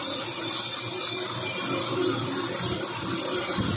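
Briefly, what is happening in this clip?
High-speed dental drill whining steadily as it cuts a tooth, with a short burst of hiss as it starts and the constant hiss of a suction tip in the mouth.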